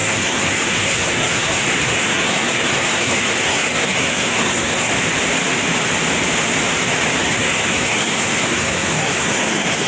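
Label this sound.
waterfall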